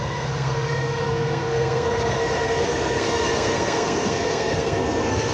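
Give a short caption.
CN freight train led by an EMD SD70M-2 diesel-electric locomotive.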